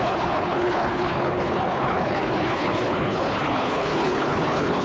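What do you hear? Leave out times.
A field of race trucks running at speed around a short oval track, the engines of the pack droning together with their pitch rising and falling as the trucks go through the turns and past.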